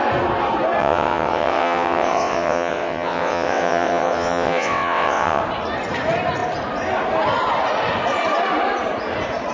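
Basketball being dribbled on a hardwood court in a gym, amid overlapping voices of players and spectators echoing in the hall.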